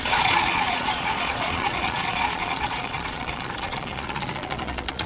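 IKEA LUSTIGT wooden spinning number wheel turning, its orange pointer clicking over the wooden pegs: a fast clatter that slows into separate clicks, spaced further and further apart, as the wheel loses speed.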